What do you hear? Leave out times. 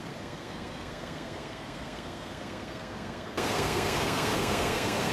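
Afon Mynach river rushing through the narrow rock gorge of the Punch Bowl, a steady noise of churning water.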